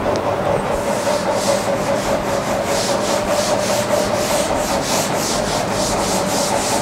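Cloth wiping chalk off a chalkboard in quick back-and-forth strokes, about three rubs a second, starting about a second in. A soft thump comes right at the start, and a faint steady hum runs underneath.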